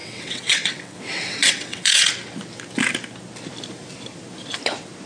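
Beyblade tops and launchers being fitted together: a string of separate plastic clicks and short ratcheting rasps, the loudest a rasp about one and a half seconds in.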